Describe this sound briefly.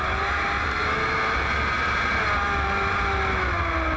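Onboard sound of a winged sprint-type race car's engine at racing speed on a dirt oval. Its pitch drops several times as the driver lifts for the corners and climbs again down the straights.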